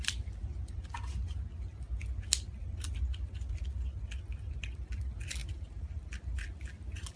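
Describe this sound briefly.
Prairie dogs nibbling crisp pieces of food: faint, irregular crunchy clicks of their teeth.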